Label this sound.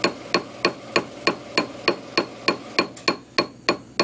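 hammer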